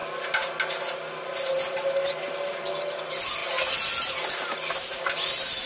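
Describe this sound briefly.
A steel trowel scraping and spreading cement mortar, in several bouts of rough scraping, as mortar is taken from a bowl and buttered onto the back of a ceramic wall tile. A steady low hum lies underneath.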